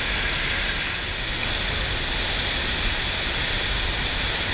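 Steady rush of fast-flowing mountain stream water, an even hiss that holds at one level throughout.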